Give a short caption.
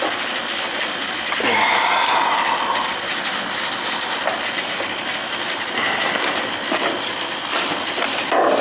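Gloved hands working the wires in an air-conditioner condenser's electrical box: a few sharp clicks and knocks of wire and terminal handling against the metal box, over a steady hiss.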